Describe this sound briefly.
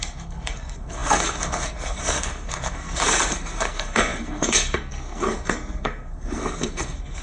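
Nylon fabric rustling and crinkling as a small folding camp chair is unpacked and assembled, with many sharp clicks and knocks from its metal frame poles.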